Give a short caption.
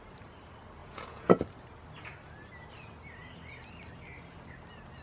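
Outdoor birds chirping over a steady low background hum, broken by a few hard knocks.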